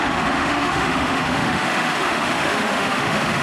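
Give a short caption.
Diesel engine of a dump truck running steadily as its bed is tipped to unload dirt.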